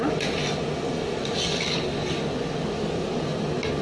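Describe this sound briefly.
Steel slotted spoon stirring rice and chicken masala in a large aluminium pot: grainy scraping swishes through the rice and three sharp clinks of the spoon against the pot, over a steady low hum.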